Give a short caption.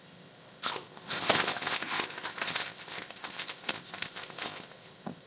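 Hot Cheetos being bitten and chewed close to the microphone: scattered sharp crunches.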